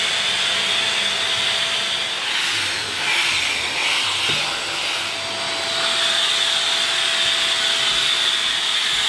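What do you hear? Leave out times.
Dyson Ball Animal Multifloor upright vacuum cleaner running.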